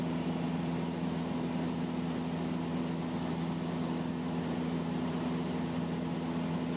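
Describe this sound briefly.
Piston engine and propeller of a high-wing light aircraft droning steadily, heard from inside the cabin.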